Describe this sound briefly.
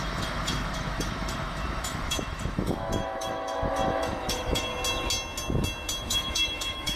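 Diesel freight locomotive's multi-tone air horn at a grade crossing.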